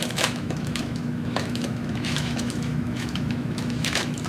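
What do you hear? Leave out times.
Thin crinkly material being handled, giving off irregular small crackles and crinkles, over a steady low hum.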